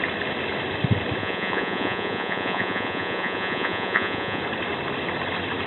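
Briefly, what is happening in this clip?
Steady hiss from a security camera's microphone, with a few faint clicks and scrapes from a black bear working at a bird bath, scraping ice out of the bowl.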